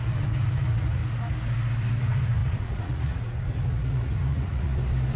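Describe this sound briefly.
Diesel engine of road-paving machinery running steadily, a continuous low drone.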